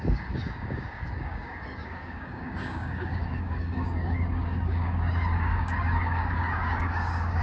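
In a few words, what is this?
bird flock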